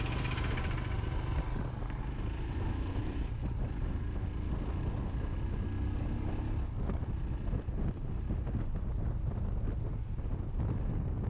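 Royal Enfield Himalayan's 411 cc single-cylinder engine running steadily while riding a rough dirt road, with heavy wind buffeting on a helmet-mounted camera microphone. Frequent short knocks and rattles from the bumpy surface come in the second half.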